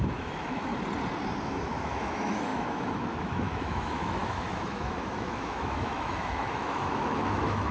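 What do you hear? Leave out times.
City road traffic at a busy intersection: a steady hum of car engines and tyres.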